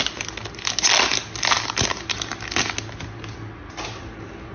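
Foil Pokémon booster pack wrapper being torn open and crinkled by hand, in crackly bursts that are loudest about a second in and die down after about three seconds.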